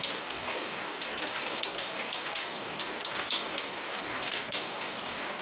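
Drops pattering and ticking irregularly onto ice-glazed surfaces over a steady hiss, dripping after an ice storm; a few louder ticks come about three and a half to four and a half seconds in.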